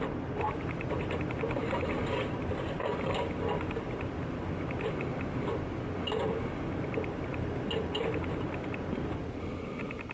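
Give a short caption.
Irregular light clicks and knocks.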